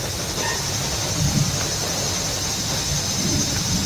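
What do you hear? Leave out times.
A steady, high insect chorus.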